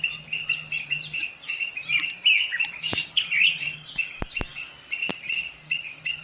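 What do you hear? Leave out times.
Dawn chorus of birds in forest: a dense stream of quick, repeated high chirps.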